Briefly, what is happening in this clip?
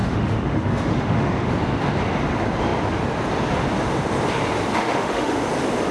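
New York City subway train pulling into an underground station: a loud, steady rumble of wheels on the rails.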